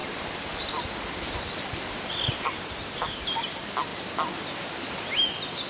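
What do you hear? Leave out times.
Small birds chirping and calling in short, high notes, scattered through a steady outdoor background hiss.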